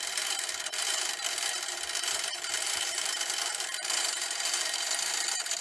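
Clockwork of a Gamewell weight-driven sector fire alarm box running, its brass gear train whirring steadily as the lead weight drives the mechanism to send the box signal.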